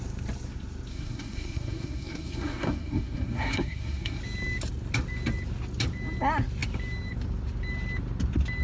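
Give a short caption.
Car engine idling, heard from inside the cabin as a steady low hum.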